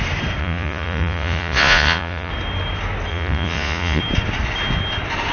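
Reversing alarm of a bitrem double-trailer truck beeping about once every three-quarters of a second over the low running of its diesel engine. A brief loud hiss comes about one and a half seconds in.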